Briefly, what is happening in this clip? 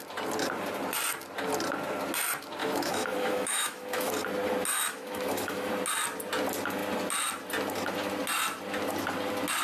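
Elliott 10M metal shaping machine running, its ram going back and forth as the tool cuts aluminium bronze, with a sharp clack at each stroke in a steady rhythm over the machine's hum.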